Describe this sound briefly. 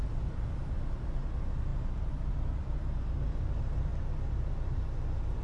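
Steady low drone of a semi truck's engine and tyre noise heard from inside the cab while driving.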